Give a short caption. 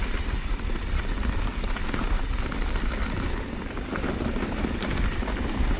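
Kona Process X mountain bike descending rocky dirt singletrack at speed: a continuous rumble and clatter of the tyres over dirt and rocks and the bike rattling.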